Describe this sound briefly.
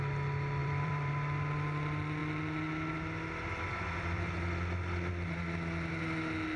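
Motorcycle engine running at road speed, heard from on the bike with wind rush over the microphone.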